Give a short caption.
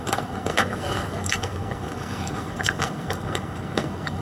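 A person eating fried fish with fingers and chopsticks: quiet chewing, with several sharp little clicks scattered through.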